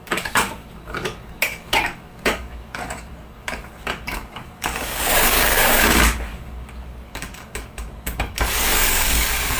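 Scattered clicks and knocks of parts being handled, then a power drill driving in screws in two bursts, each about a second and a half long, one midway and one near the end.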